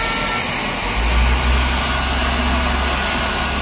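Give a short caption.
Leister Triac ST hot air gun running after its stator repair, its blower making a steady rushing hiss as it blows hot air onto plastic.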